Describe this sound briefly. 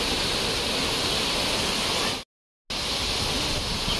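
Steady rushing of a waterfall and its rocky stream in heavy monsoon flow.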